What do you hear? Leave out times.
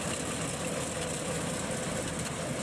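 Kubota DC-105X combine harvester running steadily under load, its diesel engine and threshing machinery working as it cuts flattened rice while crawling through floodwater.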